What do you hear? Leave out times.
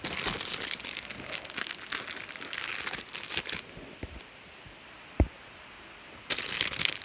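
Foil wrapper of a Crazy Bones pack crinkling as it is handled and squeezed in the hands, in two spells.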